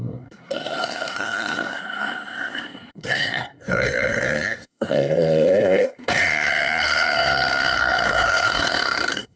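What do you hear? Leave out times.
Loud, drawn-out burps from several different people, about a dozen, cut one after another with abrupt breaks between them.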